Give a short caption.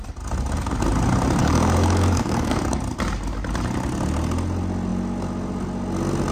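Large armoured-vehicle engine revving up and falling back in three long swells, with dips to a lower, rougher note between them.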